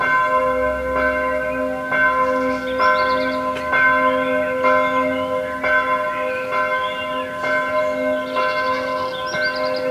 Niedertiefenbach - church bells and village ambience
church bell at 8pm, village sounds
(Sony PCM D50)
3 July, 20:05